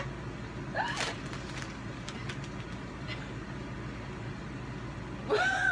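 Low steady room hum with a few faint small clicks, a brief vocal sound about a second in, and a voice with pitch rising and falling near the end.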